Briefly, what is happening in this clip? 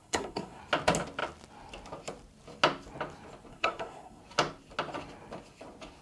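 Hand tool working a screw at a PC case's metal expansion-slot bracket, fastening an adapter card.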